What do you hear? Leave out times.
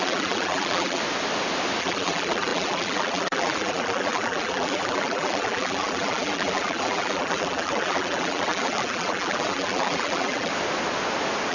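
Mountain river rushing through a narrow gorge.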